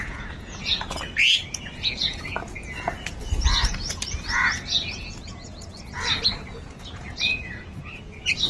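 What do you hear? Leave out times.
A flock of house crows feeding, with busy, rapid chirping and calls throughout and a few louder harsh calls. A few dull thumps stand out.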